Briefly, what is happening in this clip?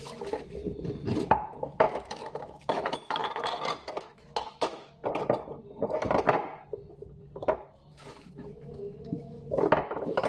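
Dishes being washed by hand at a sink: glasses and plates clinking and knocking against each other in irregular bursts, with scrubbing and water sounds in between.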